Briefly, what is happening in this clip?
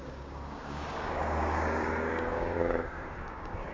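Longboard wheels rolling over pavement and cycle-lane asphalt: a steady rolling rumble with small clicks over the joints.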